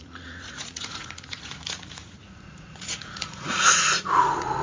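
Brown paper wrapping rustling and crinkling faintly as it is handled. About four seconds in, a loud breath is blown out through pursed lips and turns into a short whistle-like tone.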